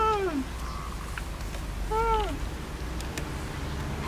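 Baby macaque giving two short, plaintive coo cries: the first slides down in pitch, the second, about two seconds in, rises and then falls.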